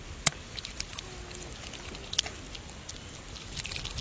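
Wet mud being pressed and smoothed by hand, with a few sharp wet clicks over a low outdoor background.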